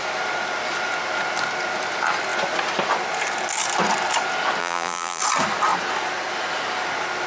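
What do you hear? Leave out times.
Hands handling small parts in a wall-mounted network enclosure: scattered clicks, taps and short rustles.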